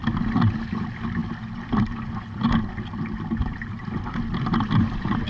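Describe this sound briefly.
Aboard an ISO sailing dinghy under way: wind rumbling on the microphone and water rushing past the hull, with scattered sharp knocks from the boat and its fittings throughout.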